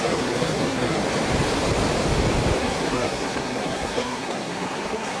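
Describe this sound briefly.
Ocean surf washing over a rocky beach: a steady rush of waves rolling in and draining back, swelling louder a few times and easing between.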